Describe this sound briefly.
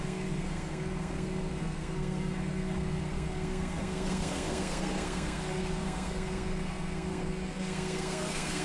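Cabin sound of a SVARZ-MAZ-6275 trolleybus under way: a steady electrical hum with several held tones over a low rolling rumble.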